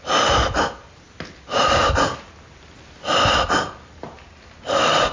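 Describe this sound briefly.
A person breathing heavily and rhythmically close to the microphone.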